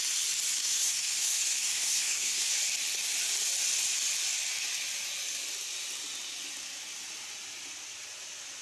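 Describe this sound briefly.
N-gauge model train running toward and past on plastic track.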